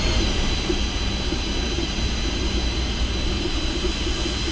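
Cordless drill driving a drill pump, running steadily with a high whine as it pumps water through a hose from the boat's water tank; it starts suddenly at the outset.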